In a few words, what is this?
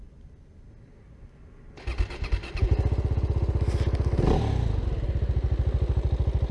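motorcycle engine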